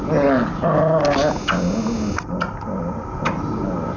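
Puppies whimpering and growling in short wavering cries during the first second and a half, then lower growls, with a few sharp clicks, the loudest about two and a half seconds in.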